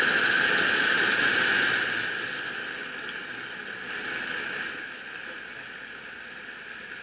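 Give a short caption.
Large plastic bags crumpled and slowed down to imitate ocean waves crashing.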